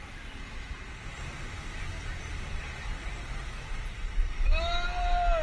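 Wind and road rumble on a helmet-mounted camera's microphone while riding a bicycle in a large group ride. Near the end a loud drawn-out call, held and then falling in pitch, cuts across it.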